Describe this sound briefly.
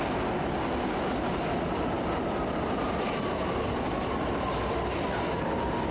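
Westinghouse R68 subway train pulling into an underground station past the platform. Its wheels make a loud, steady rumble on the rails, with a faint whine that falls slowly in pitch as the train slows to a stop.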